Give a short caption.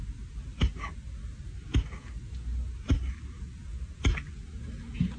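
Steel nail knocking against a steel knife blade.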